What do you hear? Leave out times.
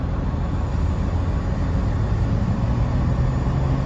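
The Cummins ISC inline-six diesel of a 2006 Freightliner M2 grapple truck runs steadily.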